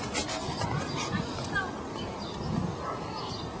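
Rubbing and scuffing of a hand-held camera being carried while walking, with footsteps on steps and a concrete path and a few small clicks.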